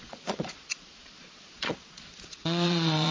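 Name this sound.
chainsaw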